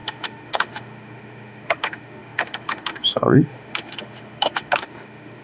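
Typing on a computer keyboard: irregular runs of keystroke clicks in several short bursts, with a brief murmur of voice about three seconds in.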